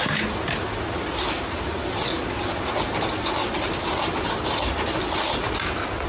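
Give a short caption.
Bare wire being handled and wound around a metal earth rod: scattered light clicks and rubbing of wire against metal.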